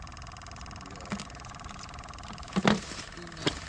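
A steady low rumble with a few sharp clicks and knocks as a pliers multi-tool is handled and set down on a plastic bucket lid. The loudest knock comes about three seconds in.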